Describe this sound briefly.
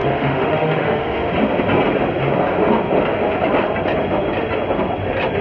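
Rumely OilPull 30-60 E tractor being towed on its steel wheels: a steady mechanical clatter and rumble with light knocks from its wheels and gearing, mixed with a tractor engine running.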